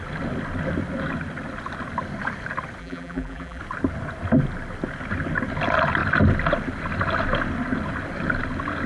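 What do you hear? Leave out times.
Water rushing and splashing along an Epic V7 surfski hull as it is paddled through choppy wind waves, with paddle blades splashing.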